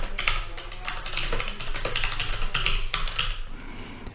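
Typing on a computer keyboard: a quick, irregular run of faint keystrokes that stops a little before the end.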